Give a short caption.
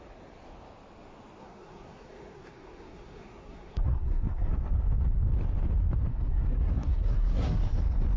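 Sea surf and light wind at the shore.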